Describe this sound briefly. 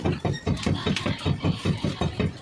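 Small knife slicing through a vegetable held in the hand.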